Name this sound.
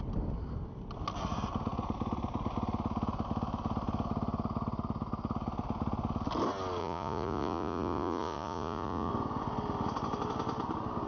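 dirt bike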